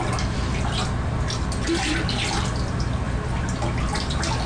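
Liquid pottery glaze being poured over a pot, running off in uneven splashes and drips.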